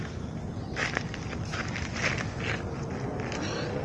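Footsteps crunching on a dry dirt trail, irregular steps about every half second, over a steady low rumble.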